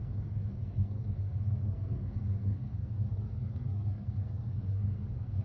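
A steady low rumble of background noise, with a few faint small ticks.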